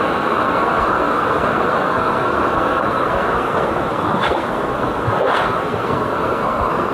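Ocean surf washing steadily in the shallows, with two brief clicks about a second apart a little past the middle.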